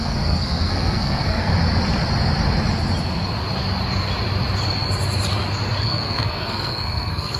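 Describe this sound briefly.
Dusk insect chorus of crickets: a steady high trill.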